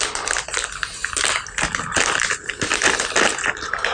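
A small plastic packaging bag crinkling and rustling in the hands as it is handled and opened, in a quick run of irregular crackles.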